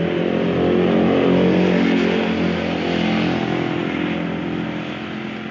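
A motor vehicle's engine passing close by, growing louder over the first two seconds and then fading away.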